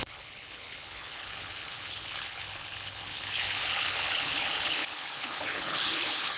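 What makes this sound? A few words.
frying food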